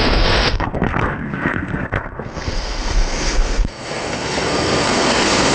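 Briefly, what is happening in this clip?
Whitewater rapids rushing and splashing around a kayak, close to the water.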